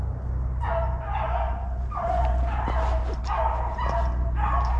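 Beagles baying as they run a rabbit: a string of drawn-out, pitched bays, about one a second.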